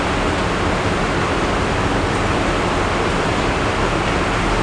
Soundscapes > Indoors
Recorded with H1 Essential